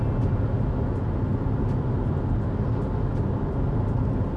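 Steady engine and tyre noise inside a BMW car's cabin, cruising at about 80 km/h: an even low rumble that neither rises nor falls.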